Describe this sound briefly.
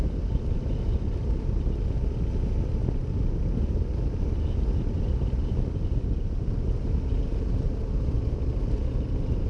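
Suzuki DR650 single-cylinder dual-sport motorcycle riding at a steady pace on a gravel road, heard as a steady low rumble of engine and ride noise.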